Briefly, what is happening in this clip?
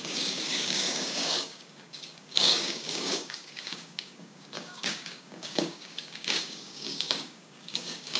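Masking tape being peeled off and plastic masking sheet being pulled away.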